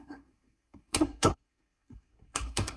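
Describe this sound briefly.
Metal parts of a BMW S38 oil pump and its pickup being handled and fitted together.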